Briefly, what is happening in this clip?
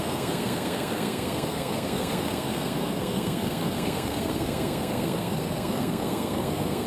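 Steady, loud rush of airflow over a hang glider's camera microphone in flight, a continuous low buffeting roar of wind noise.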